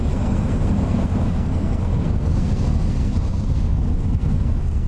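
Steady low rumble of a narrow-gauge train running along the line.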